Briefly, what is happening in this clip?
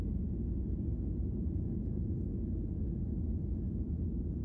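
Steady low cabin rumble inside a Boeing 737-800 taxiing: the CFM56 engines running at low taxi power, heard through the fuselage.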